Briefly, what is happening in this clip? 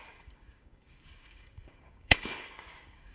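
Rifle shots.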